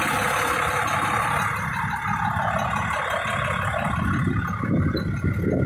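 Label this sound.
truck engine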